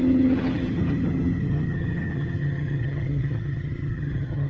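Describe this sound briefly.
Honda CRF250 Rally's 250 cc single-cylinder four-stroke engine, fitted with an FMF Powercore 4 exhaust, running under way on a dirt trail, its pitch rising and falling as the throttle is worked.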